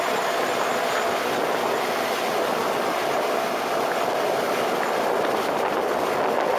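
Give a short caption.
Suzuki motorcycle riding at highway speed: a steady rush of wind and road noise.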